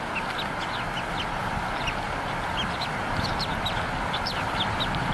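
Newly hatched bald eagle chick peeping to beg for food: many short, high, rising chirps in quick irregular series, over a steady rush of wind.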